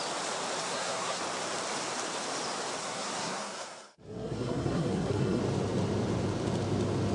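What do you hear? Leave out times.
River water flowing, growing louder in steps to the steady rush of whitewater rapids, with a few short bird chirps in the quieter first stretch.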